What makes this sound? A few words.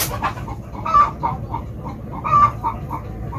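chicken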